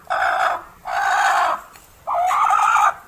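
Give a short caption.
Broody hen calling.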